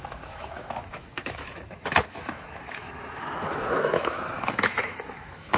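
Skateboard wheels rolling on a concrete skatepark bowl, growing louder for a second or so around three and a half seconds in. Sharp knocks of the board come about two seconds in and again near the end.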